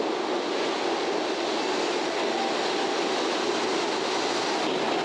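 Container freight train hauled by a JR Freight EF210 electric locomotive passing close by at speed: a loud, steady rush of wheel and rail noise from the locomotive and the long line of container wagons.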